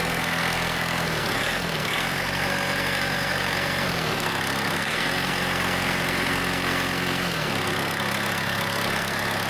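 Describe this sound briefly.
John Deere 110 TLB's diesel engine starting and running for about half a minute.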